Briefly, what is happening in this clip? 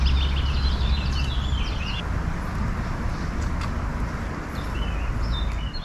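Small birds chirping and twittering over a steady low outdoor rumble.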